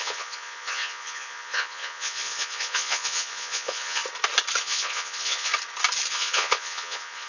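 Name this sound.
food containers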